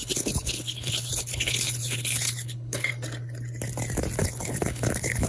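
Fast, close-miked scratching and rubbing of hands and fingers over fabric, a dense run of quick scratchy strokes with a brief break about two and a half seconds in. A steady low hum runs underneath.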